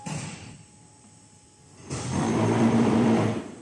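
Hydraulic concrete paving-block machine working through its cycle: a sharp clunk just after the start, then a loud, steady hum and rush lasting about a second and a half from about two seconds in, as the pallet of freshly pressed hexagon pavers is pushed out onto the conveyor.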